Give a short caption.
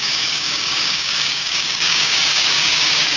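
N-scale Fleischmann InterCity model train running on the track, a steady hissing rattle of wheels on rail and the small motor, swelling and easing as the train passes close.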